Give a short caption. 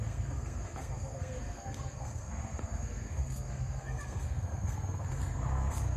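Outdoor night ambience.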